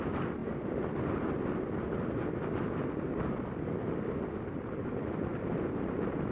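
Piaggio MP3 500 three-wheeled scooter running at steady cruising speed, its engine and tyre noise mixed with wind rushing over the microphone.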